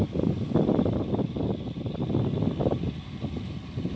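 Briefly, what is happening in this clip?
Yanmar crawler combine harvester running as it cuts rice, heard under uneven gusts of wind on the microphone.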